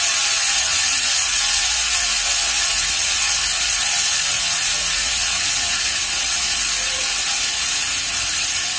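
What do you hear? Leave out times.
Genova Maverick Big Dipper rear hub with a six-pawl freehub, freewheeling as the rear wheel coasts: a loud, rapid buzz of pawl clicks like crickets. It slowly falls in pitch and fades as the wheel winds down.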